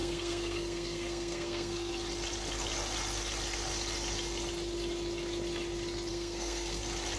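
Tomato halves frying in oil in a steel pan, a steady sizzle, with a steady low hum underneath.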